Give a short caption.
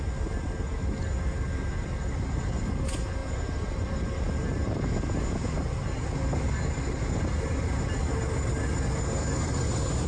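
A train running with a steady low rumble.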